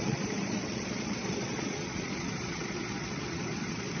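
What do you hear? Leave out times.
Automatic glue-lamination toilet paper rewinding machine running: a steady mechanical hum from its motors and rollers with a strong high hiss.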